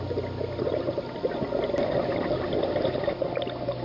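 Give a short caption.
Underwater bubbling and crackle of a scuba diver's exhaled breath venting from the regulator.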